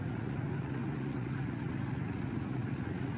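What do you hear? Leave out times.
Tractor engine running steadily as it pulls a flame weeder, a low even hum under a constant rushing noise from the lit row of burners.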